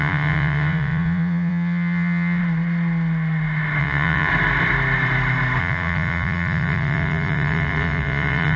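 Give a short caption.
Yamaha R1 sportbike's inline-four engine heard from the bike's onboard camera at full throttle.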